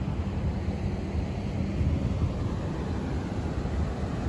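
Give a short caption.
Steady rushing of river water pouring through a dam's floodgates, a continuous rumbling noise with no breaks.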